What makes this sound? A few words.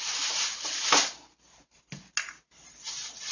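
bag rustling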